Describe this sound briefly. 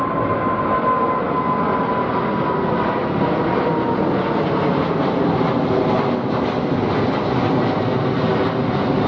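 Boeing 777-200ER twin-engine jetliner climbing out overhead after takeoff: a steady, loud jet roar.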